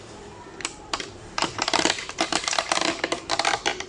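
A quick, dense run of short, sharp clicks and taps. It starts about a second in and is thickest in the middle.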